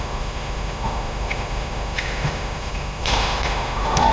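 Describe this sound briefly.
Badminton racket strikes on a shuttlecock during a rally.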